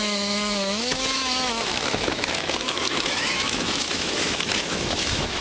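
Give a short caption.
Chainsaw running in a cut through a large tree trunk.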